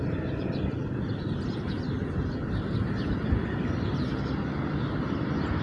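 Outdoor ambience: a steady low rumble with faint, short bird chirps scattered through it.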